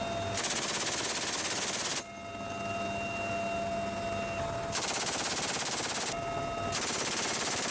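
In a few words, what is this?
minigun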